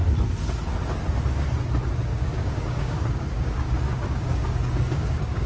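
Monterey 335 Sport Yacht's engines running under way, a steady low drone, under a constant rush of wind and water in heavy seas, with a brief louder rush near the start.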